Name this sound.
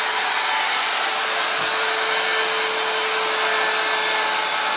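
router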